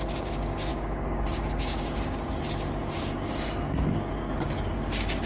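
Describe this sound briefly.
Salt being shaken from a salt container over crisp fried garlic chips in a stainless steel mesh strainer: a run of short, repeated rustling hisses.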